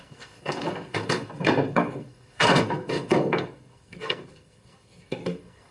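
Loose wooden parts knocking and scraping against each other and a wooden workbench as they are gathered and picked up, in several short clusters, the loudest near the middle.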